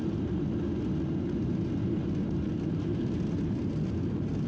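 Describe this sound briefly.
Cabin noise of a Boeing 737-800 on its landing roll, heard from a seat over the wing: a steady, deep rumble of the CFM56 engines and the wheels on the runway.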